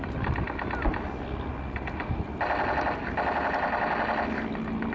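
Piston engines of replica First World War aircraft, a Fokker Dr.I triplane among them, flying a mock dogfight overhead. A fast rattling pulse gets louder about two and a half seconds in and holds for about two seconds.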